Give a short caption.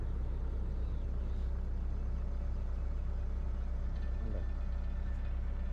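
Kartar 3500 G combine harvester's diesel engine and threshing machinery running steadily, a deep drone.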